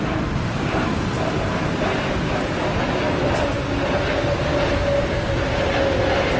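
Airbus A321neo jet airliner climbing out after takeoff: a loud, steady jet-engine rumble with a tone that slowly drops in pitch as the aircraft flies away.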